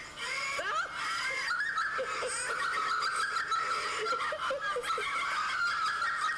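Loud human laughter, going on almost without a break.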